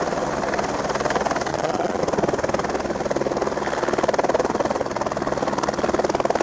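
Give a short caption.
A light helicopter running close by on the ground with its rotor turning at speed: a loud, steady beat of rotor blades over the engine.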